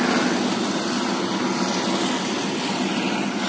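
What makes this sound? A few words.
vehicle engine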